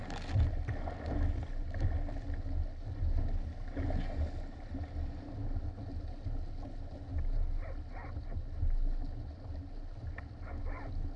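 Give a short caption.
Water rushing and splashing along the hulls of a Hobie sailing kayak under sail, over a heavy, gusting rumble of wind on the microphone.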